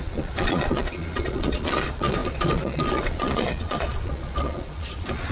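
Klein 11-in-1 screwdriver with a square bit tightening the screw on a metal breaker panel cover: scattered small clicks and scrapes of the bit and metal, strongest a little under a second in, at about two seconds and again at about three and a half. A steady high-pitched drone runs underneath.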